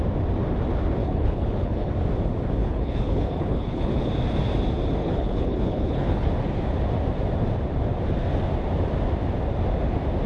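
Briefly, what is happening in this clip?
Steady, loud wind noise on the microphone of a triathlon bike descending at speed. A faint high whine swells and fades through it.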